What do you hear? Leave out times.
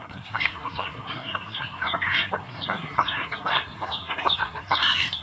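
A flock of hens and chicks clucking and peeping as they feed, a dense, continuous stream of short, falling calls.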